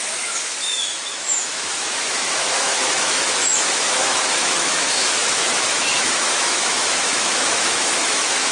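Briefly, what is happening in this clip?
Steady rush of flowing water.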